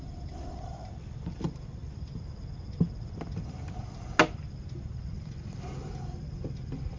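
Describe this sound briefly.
Steady high chirring of crickets, with scattered knocks, rustles and footsteps on grass as a clear plastic jar is tipped over and moved about.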